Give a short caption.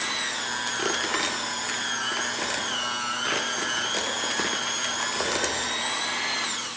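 Electric hand mixer running in banana bread batter: a steady motor whine that wavers a little in pitch, with occasional light ticks.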